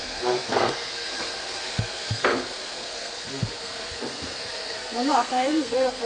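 Water boiling in a steel pot on an electric hotplate, a steady hiss, with a few light knocks as a cloth bundle of leaves is put in and pushed down with a wooden stick.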